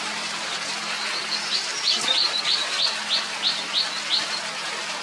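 A bird calling a quick run of about nine short, high chirps, roughly three a second, with one sharp click near the start of the run, over a steady low hum and hiss.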